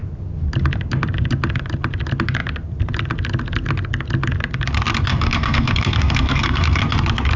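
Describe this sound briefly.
Typing on mechanical keyboards.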